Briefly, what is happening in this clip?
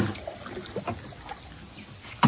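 A gillnet being hauled by hand into a wooden dugout canoe, water dripping and splashing off it, with knocks on the wooden hull.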